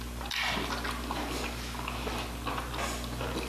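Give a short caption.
Close-miked chewing of boiled lobster meat, mouth closed: soft wet mouth clicks and smacks.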